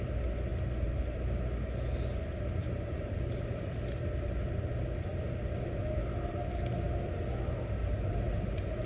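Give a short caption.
Meat sizzling on a tabletop yakiniku grill, with faint crackles, over a steady low rumble.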